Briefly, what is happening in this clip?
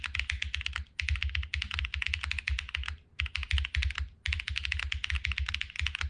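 Fast, continuous typing on an Owlab QK60 60% mechanical keyboard with stock, factory-lubed QTUO Strawberry Shortcake switches, a POM plate, PE and plate foam, and GMK keycaps: a dense clatter of keystrokes with a few brief pauses.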